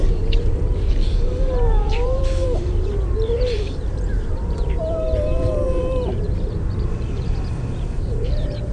Unnamed Road, Louth, UK - grey seals soundscape ...
grey seals soundscape ... generally females and pups ... parabolic ... bird calls ... skylark ... crow ... redshank ... pied wagtail ... linnet ... starling ... pink-footed geese ... all sorts of background noise ...